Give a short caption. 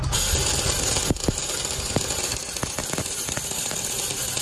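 A few sharp hammer taps on the steel chassis frame.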